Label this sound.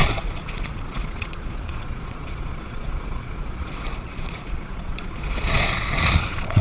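water splashing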